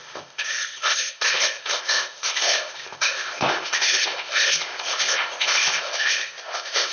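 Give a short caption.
Steel mason's trowel scraping and clinking against stone and cement mortar in rapid, repeated strokes while the rubble-stone infill is packed and rough pointed.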